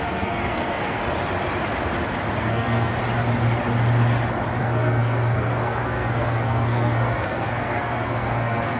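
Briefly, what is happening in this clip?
An Airbus A380's Rolls-Royce Trent 970 jet engines running as the airliner rolls along the ground.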